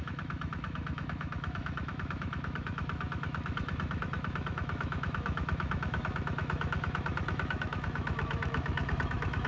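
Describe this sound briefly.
Two-wheel walking tractor's single-cylinder diesel engine running with a rapid, even chugging beat while it pulls a trailer through rice stubble.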